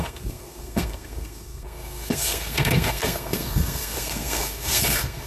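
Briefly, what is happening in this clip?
Two footfalls on concrete steps.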